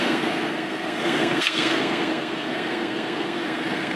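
Steady hum of kitchen ventilation or air conditioning, with a light clink at the start and a short knock about one and a half seconds in.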